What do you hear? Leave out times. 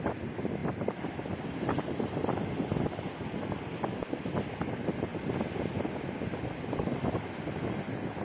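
Strong wind blowing on the microphone in uneven gusts, over the continuous wash of waves breaking on a rough, windswept sea.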